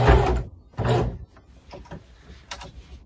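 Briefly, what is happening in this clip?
Electric sewing machine running in short bursts, zigzag-stitching a folded fabric strip while it is eased slowly around a corner.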